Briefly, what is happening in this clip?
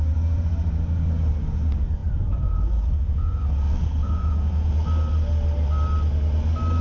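Caterpillar 950F wheel loader's diesel engine running under load.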